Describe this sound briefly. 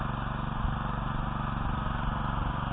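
Oka walk-behind tractor's petrol engine running steadily as it pulls goose-foot loosening tines through the soil.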